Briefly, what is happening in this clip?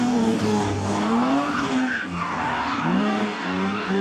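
BMW 328 (E36) 2.8-litre straight-six engine revving hard, its note rising and falling as it is driven through tight turns, with tyres squealing and skidding.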